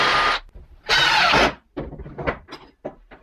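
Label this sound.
power tool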